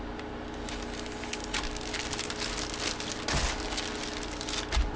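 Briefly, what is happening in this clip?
Clear plastic packaging crinkling and rustling in the hands as a card-break item is unwrapped.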